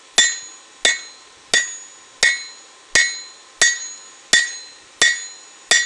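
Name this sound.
hammer on anvil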